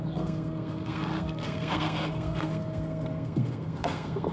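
Rustling and scraping of a car's rear spoiler being handled and pressed into place on double-sided tape, with a sharp knock about four seconds in, over a steady low hum.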